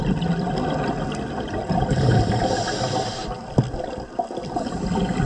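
Scuba regulator breathing underwater: a hissing inhale through the demand valve alternating with the rushing gurgle of exhaled bubbles, with one sharp click a little past halfway.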